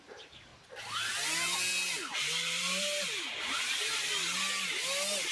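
Twin electric propeller motors of a homemade RC air boat spin up about half a second in, then rev up and down several times with the throttle: a motor hum whose pitch rises and falls, over a steady propeller hiss.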